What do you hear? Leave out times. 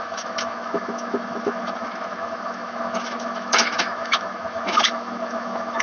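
Scattered light clicks, knocks and rustles of accessories and bedding being handled and set in place in a wire-mesh pet cage, over a faint steady hum.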